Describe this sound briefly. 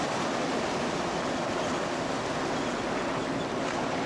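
Sea waves washing against a rocky shoreline, with wind on the microphone.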